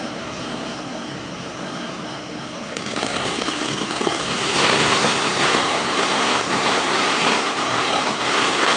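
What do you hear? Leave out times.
Black Cat Tie-Dye Fountain, a ground fountain firework, spraying sparks with a rushing hiss full of crackles.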